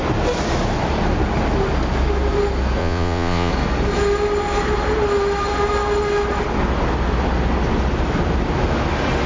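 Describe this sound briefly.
Hong Kong electric double-decker tram running along its tracks, heard from the upper deck: a steady rumble of steel wheels on rail and the running gear, with brief pitched whines now and then.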